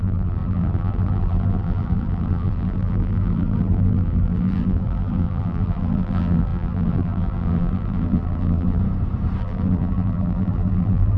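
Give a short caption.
Auto-rickshaw (tuk-tuk) engine running steadily as it drives along a road, heard from inside its open-sided passenger compartment.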